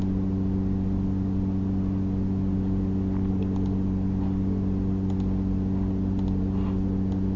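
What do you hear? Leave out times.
Scattered clicks of a computer mouse and keyboard being used, over a steady low hum.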